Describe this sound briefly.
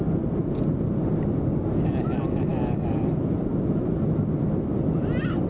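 Steady airliner cabin drone in flight.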